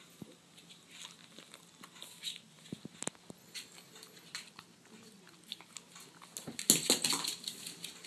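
Poodles' claws clicking and scrabbling on a wooden floor during a game of fetch: scattered light clicks, then a quick dense run of clicks and knocks about six and a half seconds in as one dog dashes off.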